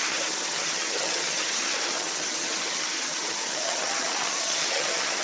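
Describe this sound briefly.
Steady rush of water pouring into a swimming pool from a water feature, with a faint steady hum underneath.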